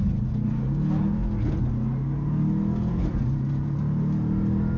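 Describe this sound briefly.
Subaru rally car's flat-four engine at full throttle, heard from inside the cabin, revving up through the gears and dropping in pitch at each shift, again and again. There are a few sharp clicks along the way.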